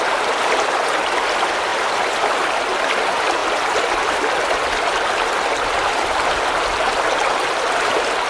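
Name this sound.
river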